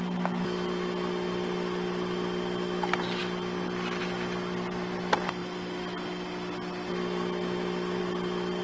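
Steady, low electrical mains hum with a few faint clicks.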